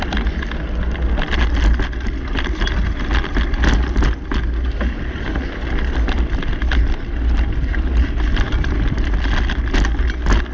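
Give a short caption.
Mountain bike riding over a dirt singletrack: a steady rumble of wind buffeting the camera microphone mixed with tyre noise, and now and then a sharp knock or rattle as the bike hits bumps.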